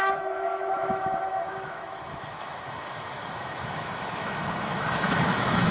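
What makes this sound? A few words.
train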